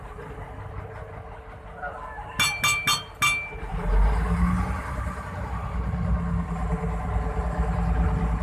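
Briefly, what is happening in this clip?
A fishing boat's engine runs steadily with a low, even hum, heard from on board over sea noise.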